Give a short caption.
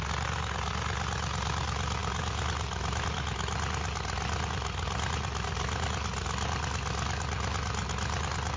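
Engine of a modified VW Beetle drag car running loudly and steadily at the starting line.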